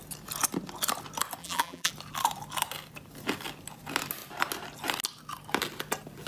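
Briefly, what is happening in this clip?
Hard candy lollipops being bitten and crunched in the mouth, with many irregular sharp crunches.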